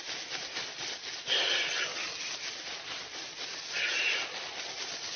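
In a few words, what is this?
fire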